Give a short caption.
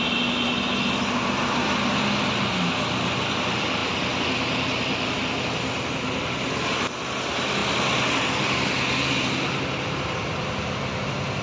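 Steady engine and road noise from inside a vehicle driving on a wet road.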